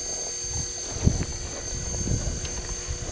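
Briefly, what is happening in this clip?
Electric RC helicopter with an ARC 3700 brushless motor flying low, a steady high-pitched motor and rotor whine over a low rushing noise.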